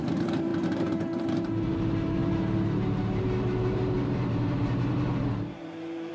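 Race car's V8 engine running steadily with an even, low note, dropping away suddenly about five and a half seconds in.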